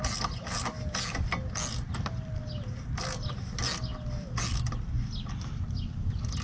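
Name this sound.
ratchet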